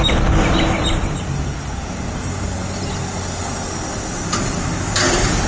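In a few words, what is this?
garbage truck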